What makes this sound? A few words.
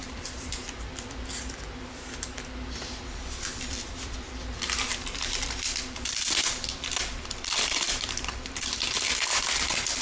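card pack wrapper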